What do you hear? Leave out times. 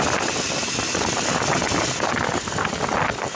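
Motorcycle riding along a street, heard from on the bike: a steady road-noise hiss with many irregular crackles and rattles. No clear engine note stands out.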